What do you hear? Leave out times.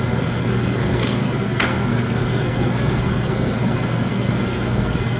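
Steady low mechanical hum of the commercial kitchen's ventilation.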